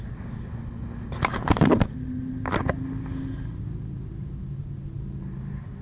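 Strong wind buffeting an action camera's microphone, a steady low rumble. About a second in comes a cluster of loud clatters from something handled right by the microphone, and a smaller one a second later.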